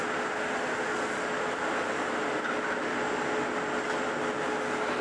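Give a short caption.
Loud, steady drone of textile mill machinery: rows of automatic cone-winding machines running, winding yarn from bobbins onto cones. A steady hum runs through the noise.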